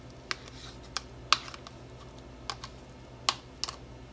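Irregular light clicks and taps as a fork scrapes sautéed mushrooms out of a plastic container into a stainless steel bowl, the sharpest tap near the end, over a low steady hum.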